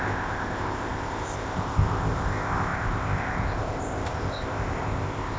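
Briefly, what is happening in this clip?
Outdoor street ambience: a steady rumble of traffic with cars swelling and fading as they pass, and a few short, faint bird chirps.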